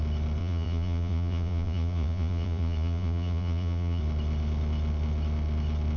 Rue Bussy lIndien, Marseille, France - Old Toshiba air conditioning, used book store.
Its full of clicking, squeaking, voices, puppy, impact, laughter.